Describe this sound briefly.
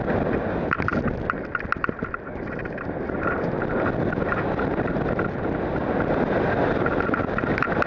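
Wind rushing over the rider's camera microphone, rising steadily as a snowboard picks up speed downhill, with the board scraping and chattering over rough, tracked snow in many short clicks and scrapes.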